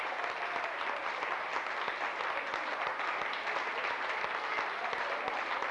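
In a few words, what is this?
audience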